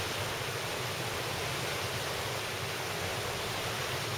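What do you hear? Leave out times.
Small waterfall: stream water spilling over a low ledge and splashing into the pool below. It is a steady, fairly loud rushing that does not change.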